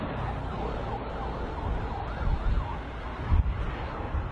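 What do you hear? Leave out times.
An emergency-vehicle siren wailing, rising and falling quickly, over a loud steady rush of wind and road noise from a moving vehicle in a strong wind.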